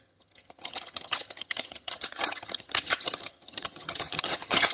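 Foil wrapper of a Pokémon booster pack crinkling as it is torn open by hand, an irregular crackle that starts about half a second in.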